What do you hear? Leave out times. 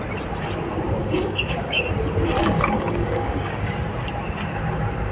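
Short, high bird chirps now and then over a steady low outdoor rumble.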